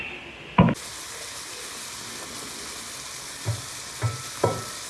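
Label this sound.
frying fish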